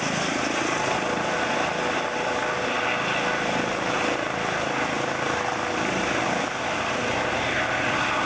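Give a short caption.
Airbus H135 twin-turbine helicopter running with its rotor turning: a steady turbine and rotor noise.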